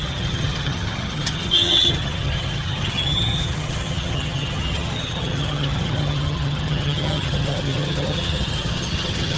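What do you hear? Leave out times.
Road traffic rumbling steadily.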